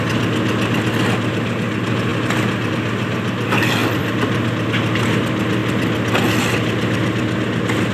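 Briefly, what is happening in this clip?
A motor engine running steadily at an even speed throughout. Over it come occasional short scrapes and knocks as wet concrete is worked out of a steel wheelbarrow.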